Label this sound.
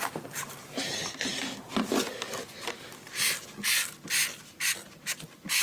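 model car wash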